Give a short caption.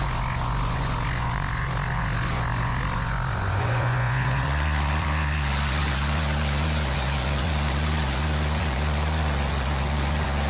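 Single-engine light aircraft's piston engine and propeller running at low power.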